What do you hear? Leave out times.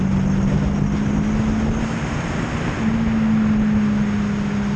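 Yamaha R1 inline-four sport-bike engine heard onboard at speed, its note climbing and dropping as the bike accelerates, shifts and slows for corners.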